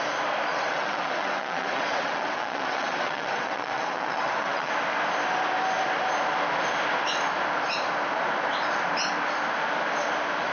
Butcher Bird In Suburbia
bird, field-recording, Australia